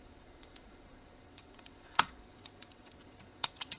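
Computer keyboard keys and mouse buttons clicking as shortcuts are pressed: a few scattered taps, the sharpest about halfway through, then a quick run of three or four near the end.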